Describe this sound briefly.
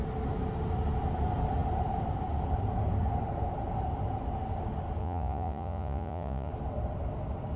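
TriMet MAX light rail train running, heard from on board: a steady rumble of wheels and motors.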